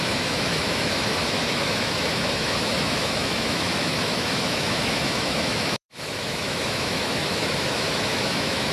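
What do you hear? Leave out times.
Floodwater rushing and churning through the open spillway gates of a dam, a loud steady wash of water noise from heavy-rain flood release.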